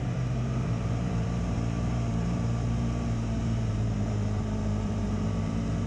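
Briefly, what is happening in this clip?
Snowmobile engine running steadily under way, its pitch rising and falling a little with the throttle.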